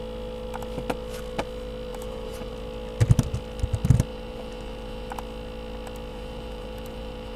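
Steady electrical mains hum from the recording chain, with a few light keyboard clicks and a short cluster of louder low thumps about three to four seconds in.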